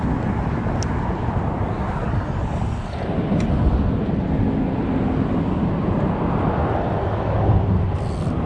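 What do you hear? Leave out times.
Steady low outdoor rumble by open water, with a few faint clicks.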